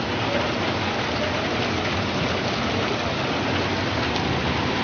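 Heavy rain pouring steadily onto a wet street, a constant even hiss of rainfall.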